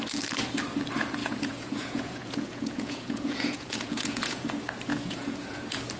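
Ring-tailed lemur chewing and tearing at crisp seaweed: irregular crackling and crinkling clicks, a few at a time.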